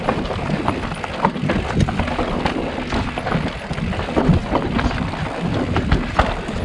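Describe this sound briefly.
Mountain bike rattling over a rough, loose trail at speed: dense irregular knocks and clatter from the tyres, chain and frame over a steady low rumble of wind and rolling noise, picked up by a handlebar-mounted action camera.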